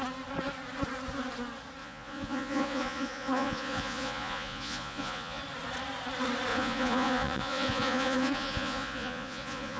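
Honeybees buzzing close to the microphone, a steady hum with a few swells, broken by several sharp knocks and rustles of handling.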